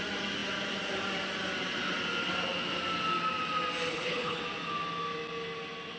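Bombardier Talent 3 electric multiple unit running past on the rails, with a whine from its electric traction drive that slowly falls in pitch. It fades a little toward the end.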